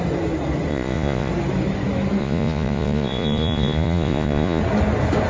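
A pack of racing karts' engines running together at low, steady revs as the field rolls up in formation before the start, growing louder as it comes nearer.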